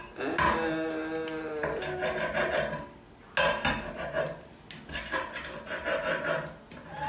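Cooked chicken being chopped with the cutting edge of a serving tool against a stoneware bar pan: the edge grinding and scraping on the stoneware, with a sharp knock about half a second in and another about three and a half seconds in.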